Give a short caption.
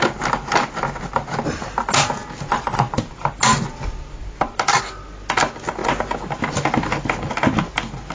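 Screwdriver turning a screw into the metal rear-wheel bracket of a Hoover Junior 1334A upright vacuum, with small irregular clicks and scrapes of metal on metal.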